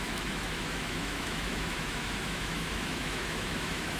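Steady hiss of background noise with a low hum underneath, unchanging throughout.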